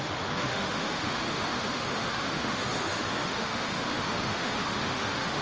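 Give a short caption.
A steady, even hiss of noise, unchanging in level.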